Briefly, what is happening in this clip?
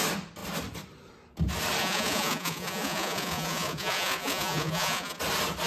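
40-grit sandpaper on an automotive long block rasping along the edge of a hard foam core sheet in quick back-and-forth strokes, sanding the edge to a 45-degree bevel.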